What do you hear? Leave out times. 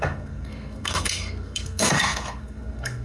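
Metal tongs clinking and scraping against a stainless steel pot and pan, about seven irregular clatters, as rib tips are moved into barbecue sauce.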